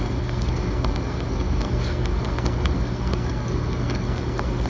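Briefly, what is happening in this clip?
Angora rabbits chewing feed pellets and hay.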